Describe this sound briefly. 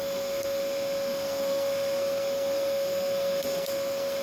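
A steady hum held on one pitch, with several faint, sharp metallic clicks as pliers work a spring hose clamp.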